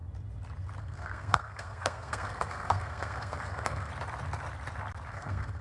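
Outdoor audience applauding: a spread of scattered claps that builds about a second in and thins out near the end.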